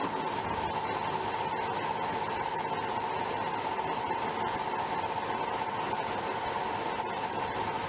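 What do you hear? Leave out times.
CNC plate-drilling machine's high-speed spindle running with a steady whine and a constant hiss as the bit drills into metal plate.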